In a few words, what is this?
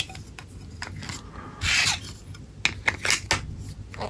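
card case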